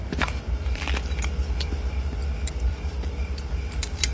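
Gas pump dispensing fuel: a steady low hum with faint scattered light clicks and rattles from the nozzle and hose.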